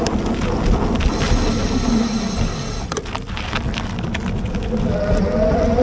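Riding an e-bike over rough, cracked pavement: a steady rumble of wind on the action camera's microphone and tyre noise, with sharp rattles and knocks as the bike hits bumps. A faint whine rises in pitch near the end.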